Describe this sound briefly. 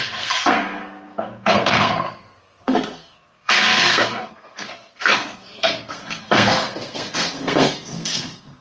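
Metal clanking and rattling as a tubular oven heating element is fitted onto its sheet-metal mounting plate: repeated sharp knocks at uneven intervals, some with a short ring.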